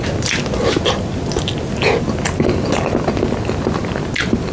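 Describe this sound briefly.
Close-miked chewing of cola-braised pork knuckle, with frequent irregular wet smacks and sharp clicks of the mouth.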